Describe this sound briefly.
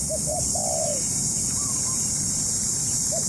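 Spotted doves cooing: a run of short, arched coo notes, often in pairs, repeating with brief pauses.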